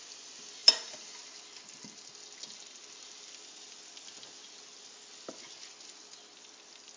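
Oil in a stainless steel frying pan still sizzling faintly around shallow-fried potatoes after the heat is turned off, while a wooden spatula scoops them out into a glass bowl. The spatula knocks sharply against the dishes about a second in and again a few seconds later.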